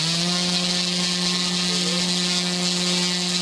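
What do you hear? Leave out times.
C6374 200kv brushless outrunner motor spinning a propeller on a test stand, a steady whirring hum with a whine.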